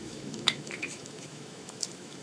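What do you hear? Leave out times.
A domestic cat eating flaked tuna from a plate: faint chewing with many small sharp clicks of its mouth and teeth.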